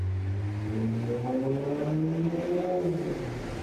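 Audi A4's turbocharged engine accelerating, heard from inside the cabin: its note climbs steadily in pitch for about three seconds, then fades back to a low steady drone near the end.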